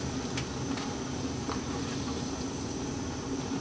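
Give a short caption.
A steady low hum in a kitchen, with a few faint ticks from a wok of hot oil that has just been emptied of fried fish.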